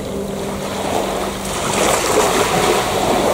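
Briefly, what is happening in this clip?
Small waves lapping on a shingle beach, with low wind rumble on the microphone.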